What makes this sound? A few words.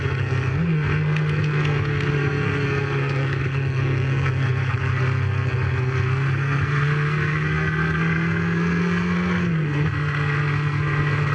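motorcycle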